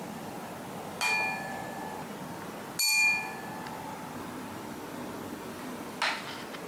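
Gold metal tuning fork with cylindrical weights on its prongs, struck twice and ringing with several steady tones that die away over about a second, the second strike louder. Near the end comes a single short, sharp click with no ring.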